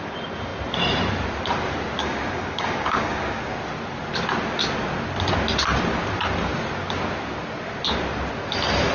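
Computer mouse buttons and keyboard keys clicking irregularly, about fifteen sharp clicks, some in quick pairs and small clusters.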